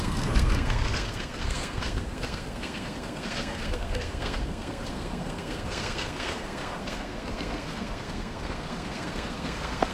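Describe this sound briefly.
A small red SEAT car drives past close by.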